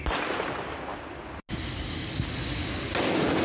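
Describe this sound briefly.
Firework whistle that starts loud and falls in pitch.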